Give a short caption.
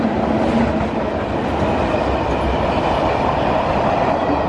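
Electric locomotive hauling a long freight train of covered wagons through a station.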